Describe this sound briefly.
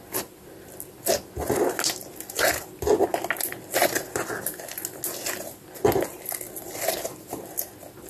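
Stiff homemade PVA-glue slime with beads being kneaded and pressed by hand, giving faint, irregular clicks, pops and squishes.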